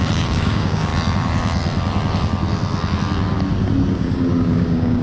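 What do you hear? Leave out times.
Motorcycle engines running hard, a dense engine drone whose pitch keeps rising and falling, with sweeps as the revs change.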